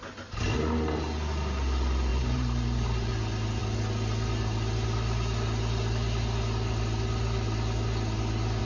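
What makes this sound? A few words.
car engine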